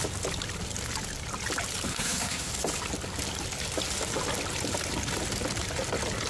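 Water pouring and dripping from a wet cast net full of shad as it is emptied into a plastic bait tank. Small taps run through it, with one sharp click about three seconds in, over a steady low hum.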